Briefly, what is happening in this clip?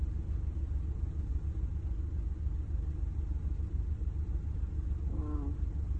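Steady low rumble of a bus engine running, heard from inside the bus while it stands or creeps in traffic.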